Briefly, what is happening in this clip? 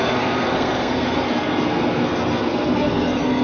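Mercedes-AMG C 43's twin-turbo V6 idling steadily through its performance exhaust.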